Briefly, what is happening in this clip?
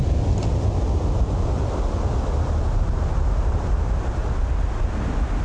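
Ocean surf breaking and washing up a sandy beach, a steady rushing wash, with strong wind buffeting the microphone as a heavy low rumble.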